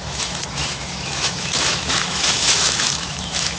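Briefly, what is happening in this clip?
Footsteps and rustling through woodland undergrowth and dry leaf litter, an uneven run of crackles and swishes with a couple of louder snaps.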